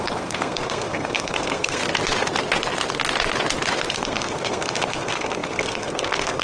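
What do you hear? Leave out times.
Wood fire burning in a fireplace grate: irregular sharp crackles and pops over a soft hiss.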